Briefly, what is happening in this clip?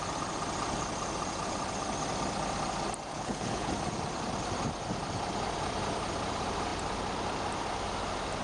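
Scania G400 tipper's six-cylinder diesel engine idling steadily.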